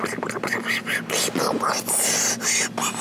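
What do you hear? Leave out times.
A person whispering.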